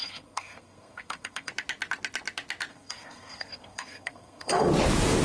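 Metal spoon stirring a thick quark and labneh cream in a ceramic bowl: a quick run of faint clicks and scrapes against the bowl, about five a second, that stops a little past the middle. Near the end a steady hiss comes in suddenly.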